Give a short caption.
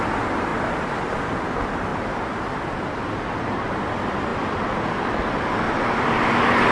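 Steady road traffic.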